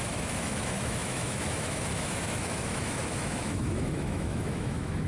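A river rushing steadily through a narrow rock canyon, with wind buffeting the phone's microphone.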